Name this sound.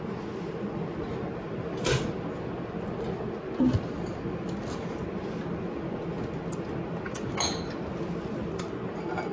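metal clink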